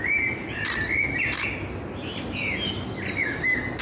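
Small woodland birds chirping and singing in short notes that slide up and down, over a steady background rush. Three sharp clicks come about a second in, one and a half seconds in, and near the end: a camera shutter firing.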